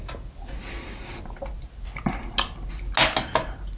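A quiet sip of bourbon from a tasting glass, then a few short clicks and smacks of the mouth as the whiskey is tasted, the loudest about three seconds in.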